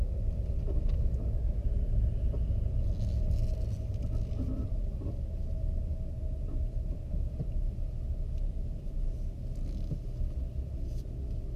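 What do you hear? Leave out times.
A 2010 Dodge Charger SXT AWD's engine and drivetrain running at low speed, heard from inside the cabin as a steady low rumble.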